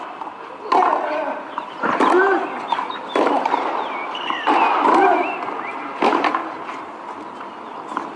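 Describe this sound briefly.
A long baseline tennis rally on clay.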